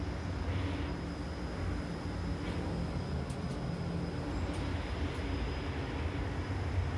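Steady low rumble and hum of a train platform, heard through the open elevator doors, with a constant high-pitched whine over it. A few light clicks come in the middle as elevator car buttons are pressed.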